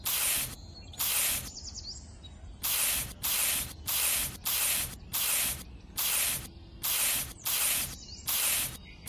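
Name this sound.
hoe in sand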